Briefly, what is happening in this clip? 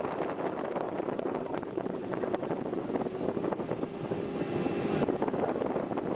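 Steady machinery noise inside a tourist submarine's passenger cabin.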